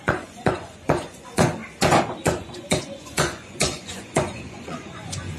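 A heavy knife chopping through raw chickens on a steel tray: sharp, regular chops about two to three a second, thinning out near the end.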